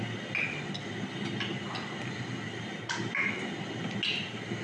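Metal spoon clinking against a ceramic bowl while stirring thick chili paste: a handful of light, irregular clinks, the loudest about three seconds in.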